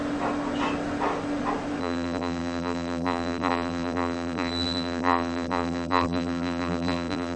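German shepherd bitch in labour whimpering faintly in short sounds, about two to three a second, the loudest a little after the middle.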